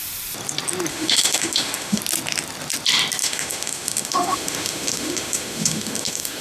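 Split firewood crackling and popping as it burns in a metal fire pit, with irregular sharp snaps starting about half a second in.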